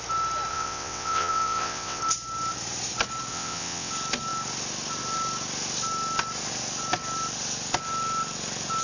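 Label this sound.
lift alarm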